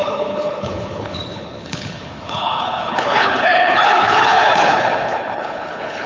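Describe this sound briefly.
A futsal ball kicked and bouncing on a hard indoor court, a few sharp thuds, under raised voices of players and onlookers calling out, in an echoing gym.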